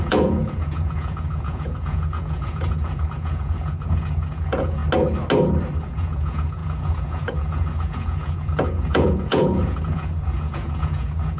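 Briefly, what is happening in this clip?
Sharp metallic clicks and knocks from hands working the fittings of a small metal lathe.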